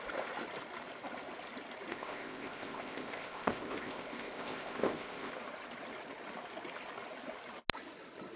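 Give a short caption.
Shallow stream running over rocks, a steady trickle, with a few sharp knocks and splashes of someone wading among the stones.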